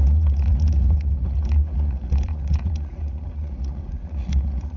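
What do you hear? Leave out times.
A 2017 Fuji Jari 1.5 gravel bike ridden over bumpy dirt and grass, heard through a GoPro Hero 3 mounted on the bike. A steady low rumble of wind and vibration runs under frequent sharp rattles and clicks as the bike jolts over the rough ground.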